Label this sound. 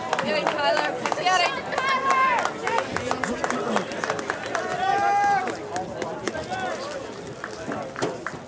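crowd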